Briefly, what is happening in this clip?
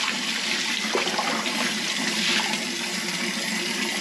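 Tap water running steadily into a partly filled sink, with light splashing as seafood is handled and rinsed under it.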